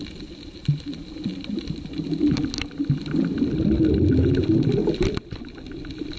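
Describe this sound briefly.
Muffled underwater sound.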